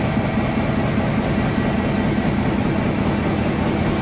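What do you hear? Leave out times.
Dinglong flexo folder gluer box-making machine running steadily while feeding corrugated sheets: a loud, even mechanical din with a fast rhythmic clatter and a steady hum.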